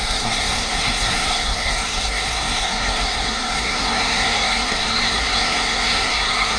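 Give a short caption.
Compressed air blowing from an air hose nozzle into the runners of an intake manifold, clearing out old insulation debris.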